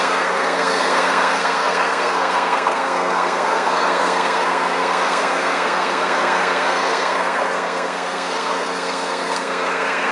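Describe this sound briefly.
Canadian Pacific EMD FP9A diesel locomotive with its engine running steadily.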